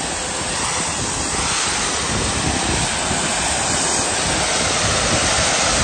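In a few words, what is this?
pressure washer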